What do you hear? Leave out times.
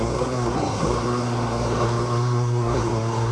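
2003 Ski-Doo Legend snowmobile engine running steadily, the hum holding an even pitch.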